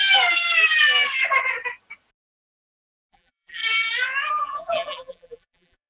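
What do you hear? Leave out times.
Two faint, drawn-out, high-pitched calls, each sliding slowly down in pitch.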